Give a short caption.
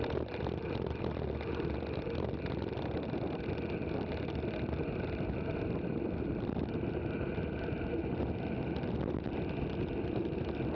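Mountain bike rolling fast over a gravel dirt track: a steady tyre rumble and hum, with a few brief knocks and rattles from the bike going over the rough surface.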